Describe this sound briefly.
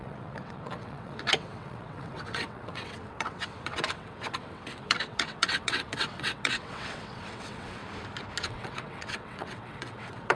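A hand tool scraping and chipping dried crud off a car's power steering rack: irregular clicks and scratches, with quick runs of rapid ticks in places.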